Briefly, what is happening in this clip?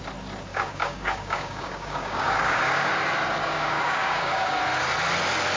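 DAF truck's diesel engine running with a low steady hum.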